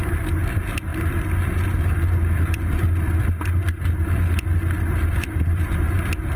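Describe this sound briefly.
Wind and road rumble on a GoPro Hero 2 mounted on a moving bicycle's seat post: a loud, steady low rumble with many small knocks from bumps in the road surface.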